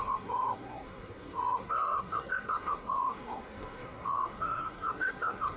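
A person whistling a tune, a run of short clear notes stepping up and down, with a few brief pauses.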